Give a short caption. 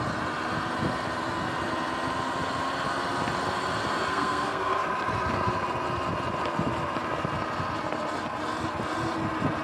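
Sur-Ron electric dirt bike's motor whining, rising in pitch as it speeds up, holding a steady pitch while cruising.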